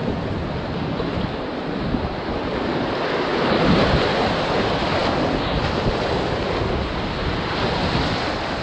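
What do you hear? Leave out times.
Whitewater of a creek rapid rushing around a kayak, muffled and uneven.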